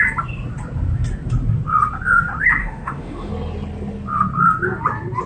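White-rumped shama singing short phrases of whistled notes in three bursts: at the start, around two to three seconds in, and again near the end.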